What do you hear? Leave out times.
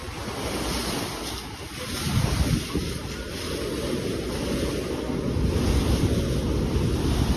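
Wind buffeting the microphone on the deck of a moving ferry, over the rush of water past the hull.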